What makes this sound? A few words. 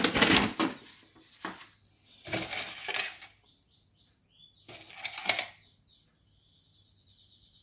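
cardboard box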